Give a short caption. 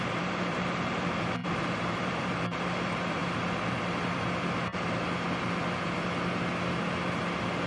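Flatbed tow truck's engine running steadily at idle, a constant low hum.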